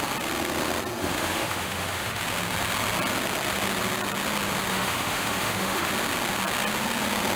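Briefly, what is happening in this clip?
Demolition derby cars' engines running and revving.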